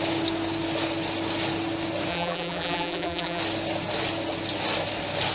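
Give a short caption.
Bosch countertop dishwasher running its wash: water sprayed from the rotating spray arm spatters steadily against the racks and stainless steel tub over the constant hum of the circulation pump, heard from inside the tub.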